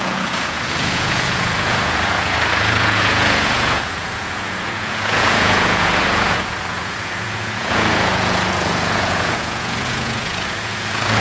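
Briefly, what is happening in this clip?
Bandit whole tree chippers chipping whole trees: diesel engines running hard under load, with the hissing rush of wood being chipped and blown out.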